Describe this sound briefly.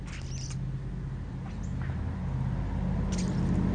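A passing vehicle on the street.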